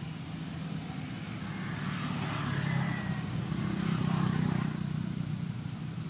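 A motor vehicle's engine rumble, growing louder toward the middle and easing off near the end.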